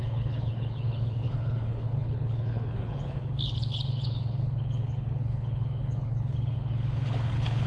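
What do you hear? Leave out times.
Open-water lake sound.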